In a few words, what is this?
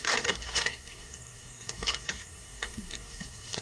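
playing cards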